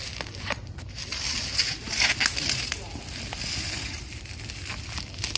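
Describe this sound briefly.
Bubble wrap and plastic packing film being pulled and torn off a cardboard tripod box.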